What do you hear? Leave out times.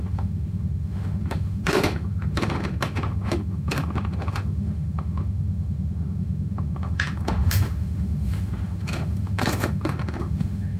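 Clear plastic packaging and bags being handled: scattered clicks and taps of hard plastic.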